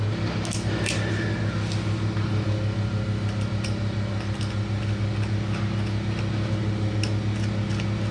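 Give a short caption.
A steady low mechanical hum, like a fan or motor running.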